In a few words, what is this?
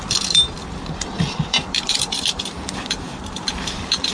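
tongs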